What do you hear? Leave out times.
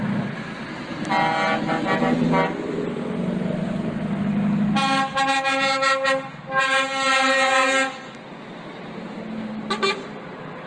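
Truck horns sounding as a procession of truck tractor units drives past.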